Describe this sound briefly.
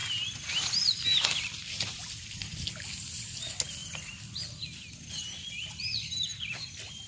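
Birds calling in short, looping chirps, over a light patter of small splashes on a pond's surface.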